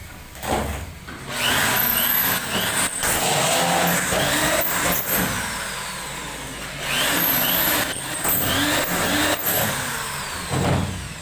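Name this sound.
power drill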